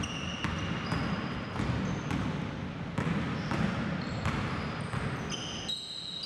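A basketball bouncing on a hardwood gym floor amid many short, high-pitched sneaker squeaks as players run and cut.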